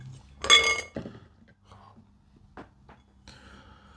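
Kitchenware clinking during fruit-salad preparation: one loud ringing clink about a second in, then a few faint taps and a short soft rustle near the end.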